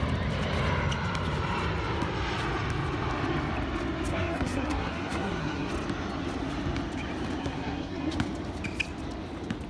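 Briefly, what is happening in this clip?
Airliner flying low overhead: a loud, steady rumble with a faint whine that slowly falls in pitch as it passes.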